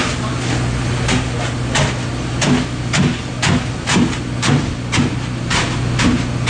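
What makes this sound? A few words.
knocks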